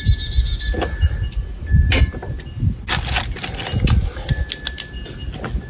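Clear plastic bag crinkling and rustling in bursts as a hand reaches in among seed-starting plugs; the longest rustle comes about two and a half seconds in. A bird trills briefly near the beginning.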